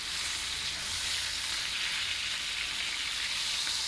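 Thick ribeye steak searing in hot ghee (clarified butter) in a pan over high heat, sizzling steadily.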